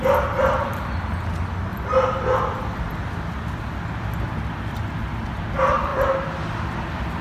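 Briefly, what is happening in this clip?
A dog barking during rough play with other dogs, in five short bursts of mostly doubled barks spread irregularly over the stretch.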